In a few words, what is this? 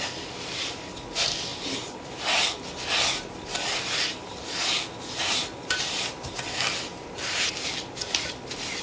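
hand mixer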